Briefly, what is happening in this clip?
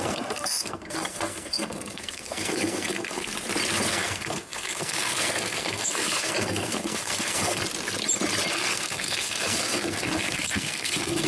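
Hand-cranked grape crusher at work: its gears and fluted rollers rattle and click as bunches of black grapes tumble into the metal hopper and are crushed.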